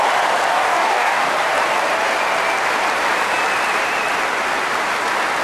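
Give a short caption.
Large stadium crowd applauding steadily, a dense wash of clapping that slowly gets quieter.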